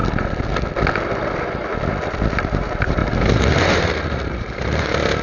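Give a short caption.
Motorcycle engine running under way, mixed with rough road and wind noise.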